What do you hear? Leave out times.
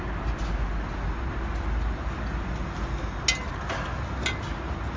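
A steady low engine hum running evenly.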